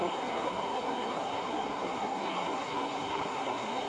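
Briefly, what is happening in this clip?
Model Class 150 diesel multiple unit on a model railway layout, making a steady rumbling train noise.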